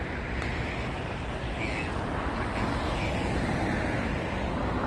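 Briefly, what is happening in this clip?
Steady city street ambience, mostly road traffic noise.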